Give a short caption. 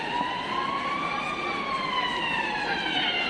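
Emergency-vehicle siren in a slow wail.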